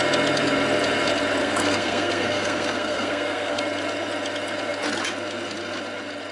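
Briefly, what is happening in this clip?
Drill press running with a small twist drill bit cutting into a thin metal plate held in a vise.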